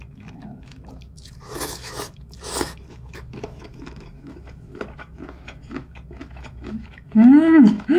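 Close-miked eating sounds: soft crunchy chewing clicks throughout, two loud slurps of cold noodle soup about one and a half and two and a half seconds in, then near the end a loud closed-mouth "mmm" hum of enjoyment, twice, rising and falling in pitch.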